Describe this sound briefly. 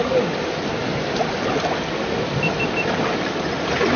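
Steady rush of a shallow creek.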